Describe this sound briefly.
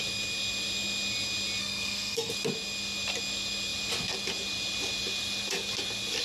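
Scattered clicks and drips of water in a steel pot as a spoon adds salt to the soup water.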